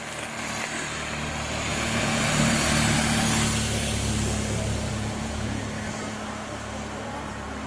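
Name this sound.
car engine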